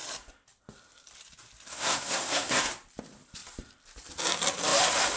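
Thin printed plastic film being peeled off an expanded polystyrene (EPS) foam insulation board, in three ripping pulls of about a second each, with a few small clicks between.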